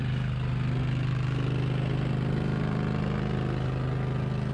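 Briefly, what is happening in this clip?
Utility vehicle's engine running steadily as it tows a train of barrel carts at a slow, even pace, a constant low hum with no change in speed.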